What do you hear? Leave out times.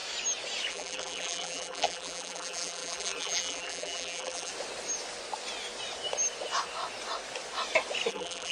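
Many birds chirping and calling at once over a steady outdoor background hiss.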